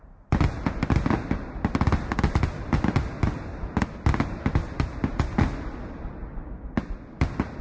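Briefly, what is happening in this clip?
Fireworks display.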